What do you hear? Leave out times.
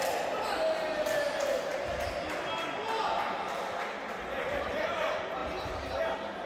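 Reverberant sports-hall bustle of indistinct voices and shouted calls, broken by scattered sharp knocks of a ball striking bat and floor.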